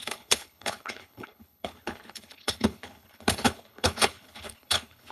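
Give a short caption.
Loaded brass cartridges and plastic cartridge trays clinking and clattering as they are handled, with many sharp clicks and knocks throughout.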